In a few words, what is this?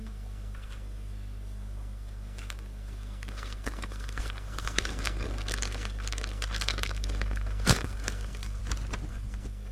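plastic bag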